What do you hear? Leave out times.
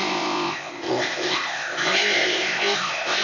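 Two-stroke chainsaw cutting into a wooden log for a carving. The engine pitch dips and recovers over and over as the throttle is worked and the chain bites into the wood.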